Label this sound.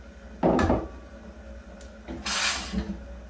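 steam wand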